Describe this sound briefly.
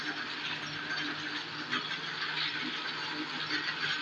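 Electric mixer-grinder (blender) motor running steadily, churning peaches with ice and water in its jar: a continuous whir with a low steady hum.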